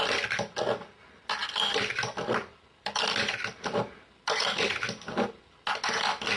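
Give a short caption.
UpLULA universal pistol magazine loader pressing cartridges one by one into a pistol magazine.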